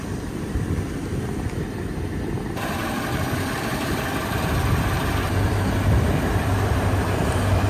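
Toyota Tundra pickup's engine running at low revs as the truck crawls up a dirt ramp to flex its suspension. The hum grows louder and steadier about halfway through.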